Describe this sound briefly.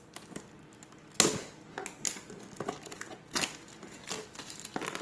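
Scissors cutting and hands tearing and crumpling the plastic shrink-wrap off a small cardboard box: irregular crinkling with scattered sharp snaps.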